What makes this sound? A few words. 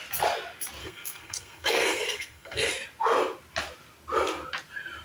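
breathing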